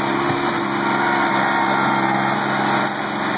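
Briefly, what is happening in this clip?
Kubota B7510 compact tractor's three-cylinder diesel engine running steadily.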